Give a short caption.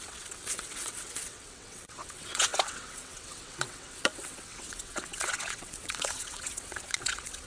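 Whole eels being turned and lifted in a wok of steaming hot water with a spatula: water sloshing and dripping back into the pan, with scattered sharp clicks and crackles throughout.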